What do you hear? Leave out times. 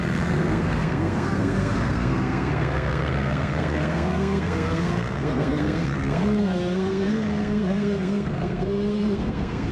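Motocross bike engine revving hard under the rider.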